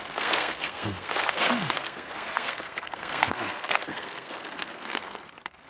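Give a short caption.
Dry leaf litter and twigs rustling and crackling as a gloved hand and knife push through the forest floor.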